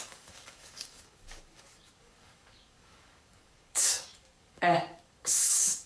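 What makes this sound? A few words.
paper rustling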